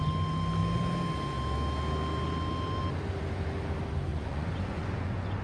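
NOAA Weather Radio's 1050 Hz alert tone, a steady high beep from the radio's speaker, which cuts off about three seconds in. Under it is the low rumble of a passing vehicle.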